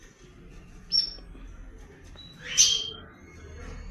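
Caged male ultramarine grosbeak (azulão) giving two short, sharp calls: a brief high one about a second in and a louder one near three seconds in.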